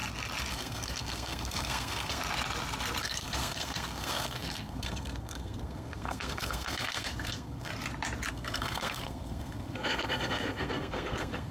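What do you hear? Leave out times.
Clear plastic package of shredded cheese crinkling and rustling as the cheese is shaken out onto a plate of spaghetti, faint.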